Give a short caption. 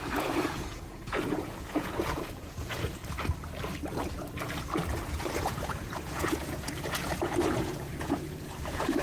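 Shallow seawater splashing and sloshing as a child swims and kicks through it.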